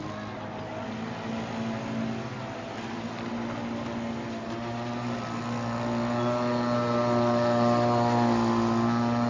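Radio-controlled model speedboats running at speed on the water, a steady engine drone that swells to its loudest about six and a half to seven and a half seconds in as a boat passes, then eases off.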